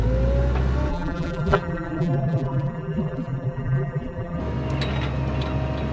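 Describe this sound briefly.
A few sharp metal clanks of steel tooling on the Geoprobe 8040DT drill rig.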